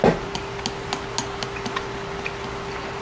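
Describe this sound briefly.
Eating with chopsticks from a ceramic rice bowl.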